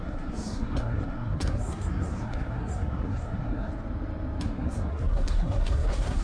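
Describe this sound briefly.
Mercedes-Benz Sprinter City 45 minibus driving, heard from inside the cab: a steady engine hum and road noise, with occasional short knocks and rattles from the body.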